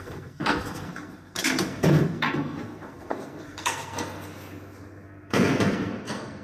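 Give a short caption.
Passenger lift doors being worked: a series of metal clanks and bangs.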